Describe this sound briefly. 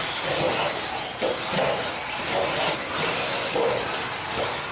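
RC stadium trucks running on a dirt track: a steady hiss of motors and tyres, broken by several sharp knocks as the trucks land jumps and bounce over the track.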